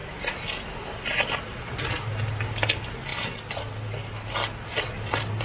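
Irregular hard clacks and knocks of stones being set against one another while a stone fire pit is built, a dozen or so sharp strikes in a few seconds, over a steady low hum.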